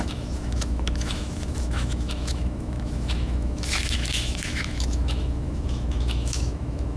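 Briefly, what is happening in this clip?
Paper being torn and handled.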